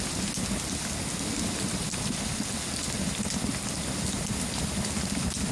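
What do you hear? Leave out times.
Wood campfire burning, with a steady low rush of flame and scattered sharp crackles and pops from the burning logs.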